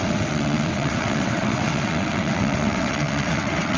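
Kubota DC70 rice combine harvester running steadily while it cuts and threshes, its engine and threshing machinery making a loud, even mechanical din. This DC70 has been fitted with a larger engine from Kubota's 100-series combines, which gives it surplus power.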